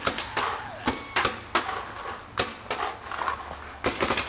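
Paintball marker firing in quick bursts of sharp pops, several shots a second with short gaps between strings, over a steady low hum.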